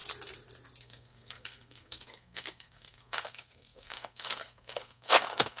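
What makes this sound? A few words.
card wrapper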